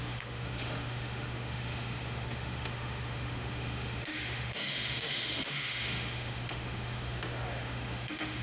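Hammer striking a chisel set against a bearing lock nut, knocking the nut round on the shaft to tighten it until the bearing has no play. Sharp metallic strikes with a short ring: one about half a second in, a run of four about half a second apart in the middle, then several more near the end, over a steady low hum.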